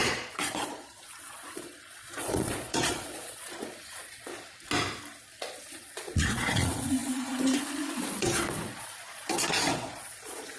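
A spoon stirring menudo in a stainless steel pan, clinking and scraping against the metal at irregular intervals, over the steady sizzle of the simmering stew.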